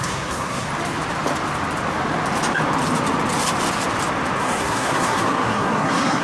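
Street background noise: a steady hum of road traffic, with a few sharp clicks, the loudest about two and a half seconds in.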